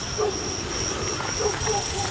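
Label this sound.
insects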